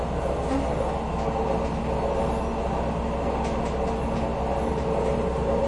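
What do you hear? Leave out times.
Steady running rumble and hum inside a moving train carriage, with faint clicks here and there.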